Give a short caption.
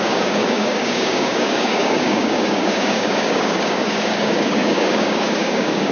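Steady rush of choppy, churning swimming-pool water, with a steady low hum underneath.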